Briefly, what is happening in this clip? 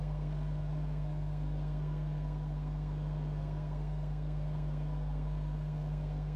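A steady low hum that holds the same pitch and level throughout, with no other sound over it.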